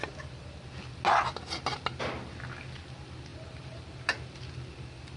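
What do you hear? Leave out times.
A spoon and dishes clinking and scraping on a metal tray and bowl in a few scattered clicks.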